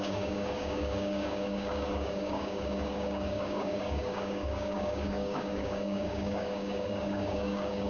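Candy GO 510 front-loading washing machine during a boilwash, its motor turning the drum with a steady hum while the wet load tumbles and sloshes inside.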